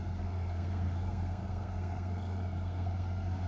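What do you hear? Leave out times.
Crawler bulldozer's diesel engine running steadily under load as it pushes soil.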